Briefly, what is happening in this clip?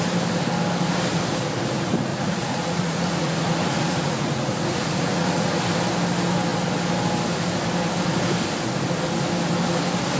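A Viking sportfishing yacht running at cruising speed on open water. Its engines drone steadily under a constant rush of wind and water past the hull.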